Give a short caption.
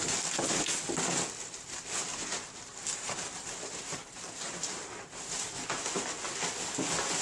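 Border collie panting while it rummages head-first through a cardboard box of plastic packing, the plastic crinkling and the cardboard rustling in irregular bursts as it digs for a ball.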